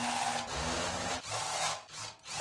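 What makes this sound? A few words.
power drill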